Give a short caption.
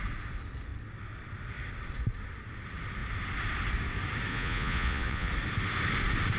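Skis hissing and scraping over snow on a downhill run, with wind rumbling on the camera's microphone and an occasional sharp knock.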